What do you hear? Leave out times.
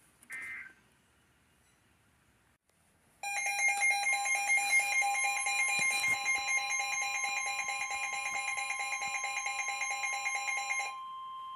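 Emergency Alert System header.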